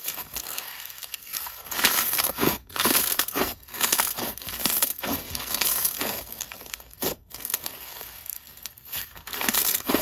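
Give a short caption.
Clear-base slime with snow fizz and foam beads being squeezed and kneaded by hand, giving dense crunchy crackling with many sharp pops and clicks.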